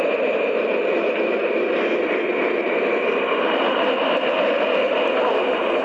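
Steady city traffic noise, an even rushing din with no rhythm or tune.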